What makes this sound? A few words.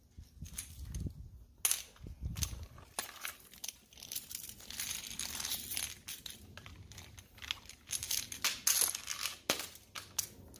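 pressure washer hose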